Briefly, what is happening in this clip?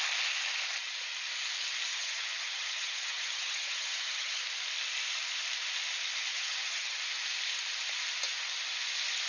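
Food frying in hot oil in a pan.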